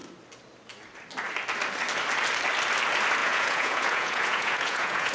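Audience applauding: a few scattered claps at first, then full applause from about one and a half seconds in.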